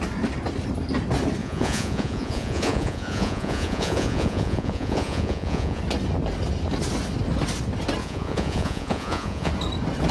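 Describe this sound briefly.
Wheels of a moving passenger coach running on the rails, heard from aboard the coach. A steady, loud low rumble is broken by frequent irregular clacks as the wheels cross rail joints and points in the yard tracks.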